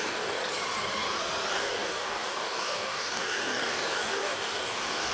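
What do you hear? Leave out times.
1/10-scale RC racing trucks running laps, their motors whining and rising in pitch again and again as they accelerate, over a steady noise of several trucks on the track.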